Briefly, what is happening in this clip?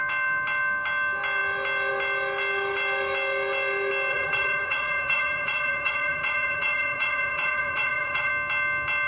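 Grade-crossing warning bells ringing steadily while a Metrolink cab car's horn sounds for the crossing in two long blasts.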